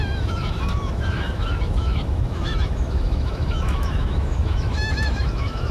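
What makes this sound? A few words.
goose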